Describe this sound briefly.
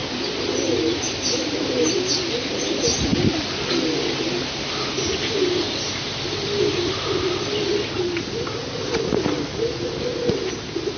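Doves cooing in a low, wavering run of calls, with small birds chirping high above them.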